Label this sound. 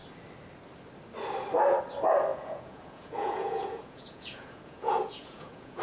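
breathing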